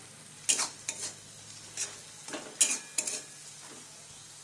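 Metal spatula scraping and stirring chopped onions, garlic, ginger and green chillies frying in mustard oil in a metal kadai, over a low sizzle. Several quick scrapes against the pan, the stirring stopping about three and a half seconds in.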